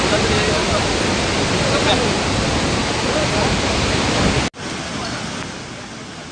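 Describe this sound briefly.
Loud, steady rush of a waterfall and river in flood.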